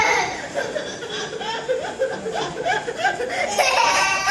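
Young child laughing in a string of short, repeated chuckles, about three a second.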